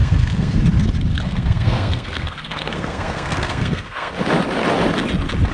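Wind buffeting a camera microphone during a downhill ski run: a steady rush with a low rumble, easing for a couple of seconds around the middle.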